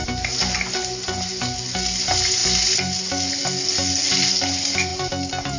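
Chopped ginger and garlic sizzling in hot oil in a non-stick kadai, stirred round with a wooden spatula. Low held tones that change pitch every fraction of a second sound alongside the sizzle.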